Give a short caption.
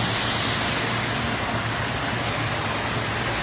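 Industrial machinery running steadily: a loud, even hiss over a constant low hum.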